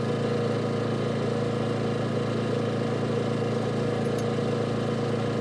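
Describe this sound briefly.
An engine idling at steady speed: a constant low drone with no change in pitch or level.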